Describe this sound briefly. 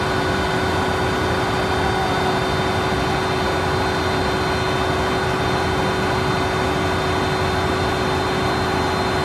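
Steady machine drone with several fixed, unchanging tones over a rumble.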